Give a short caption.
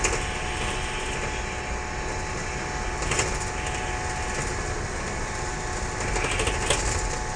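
Cabin noise inside an Isuzu Almazora minibus on the move: steady engine and road rumble with a steady whine, and short rattles and knocks from the body and fittings.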